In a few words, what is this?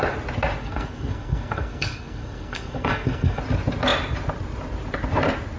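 plastic enclosure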